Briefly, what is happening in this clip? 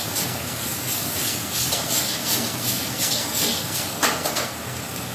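Gas wok burner running at full flame with a steady loud rush and low hum, while food is stir-fried in the wok; the metal ladle and spatula clank against the wok a few times.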